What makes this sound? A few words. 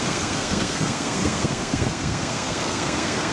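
stream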